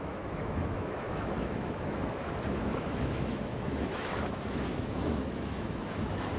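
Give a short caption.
Strong wind buffeting the microphone over breaking surf, with a SeaVee 32 inboard-diesel boat running through rough inlet chop.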